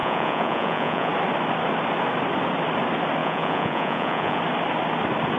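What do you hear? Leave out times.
Steady rushing noise of an erupting volcano.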